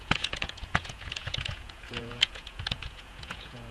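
Typing on a computer keyboard: a run of irregular keystrokes starting a moment in and continuing throughout.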